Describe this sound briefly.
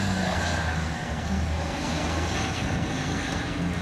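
Heritage electric tram passing close by on street track. It runs with a steady low hum and a rumble of steel wheels on the rails, with a few sharp clicks as it goes by.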